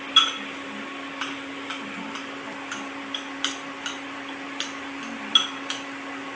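Spoon clinking against a small ceramic bowl while stirring a flour-and-water slurry: irregular light ticks about every half second, with louder clinks just after the start, past the middle and near the end.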